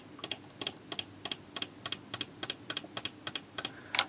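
Computer mouse button clicked over and over, about three clicks a second, each press and release heard as a pair of faint ticks.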